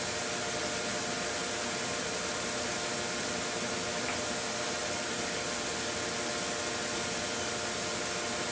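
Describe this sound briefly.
Table saw running a stacked dado set, cutting a groove along a board in passes, with a steady high whine over the cutting noise.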